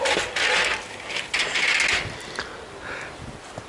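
A few short scuffs of footsteps on rough ground in the first half, then quieter.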